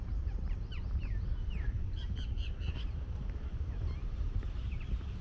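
Several birds calling: many short chirps that slide down in pitch, with a quick run of repeated notes about two seconds in, over a steady low rumble.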